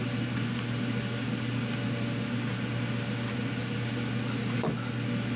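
Steady low background hum with no speech, broken by one sharp click about four and a half seconds in.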